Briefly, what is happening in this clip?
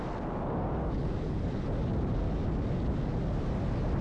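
Wind buffeting the microphone with a loud, steady low rumble, the sound of travelling fast downhill on roller skates.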